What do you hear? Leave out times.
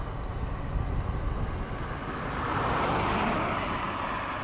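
A car passing on the highway.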